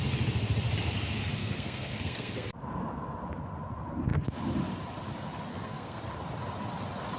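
Heavy rain pouring on a street with traffic passing. After a cut about two and a half seconds in, vehicles drive through floodwater with water splashing, and a steady tone sounds in the background.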